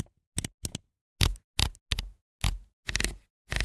Dials on a Sony A7III.